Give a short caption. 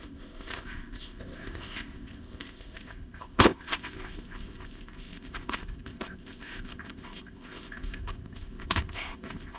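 Rustling, scraping and small clicks of gloved hands working the throttle bodies and wiring into the rubber intake boots.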